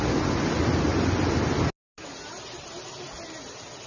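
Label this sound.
floodwater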